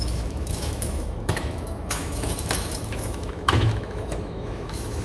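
Short clicks and clatters of plastic connectors and power-supply cables being handled and pushed onto a bare desktop motherboard on a wooden bench. There are a few separate knocks, the sharpest about three seconds in.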